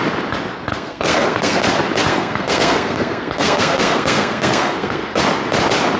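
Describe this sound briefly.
Aerial fireworks going off in a rapid barrage.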